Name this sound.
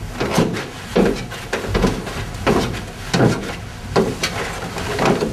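footsteps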